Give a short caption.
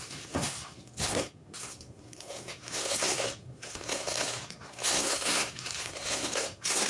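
A dola silk saree being unfolded by hand.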